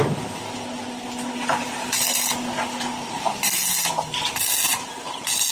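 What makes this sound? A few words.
hand tool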